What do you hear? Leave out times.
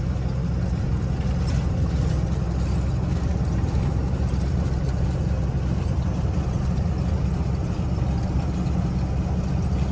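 Truck engine and road noise heard from inside the cab, the truck cruising steadily at about 40 km/h. It is a low, even drone with no change in pace.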